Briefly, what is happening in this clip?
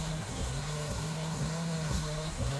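Chainsaw running under load while cutting wood.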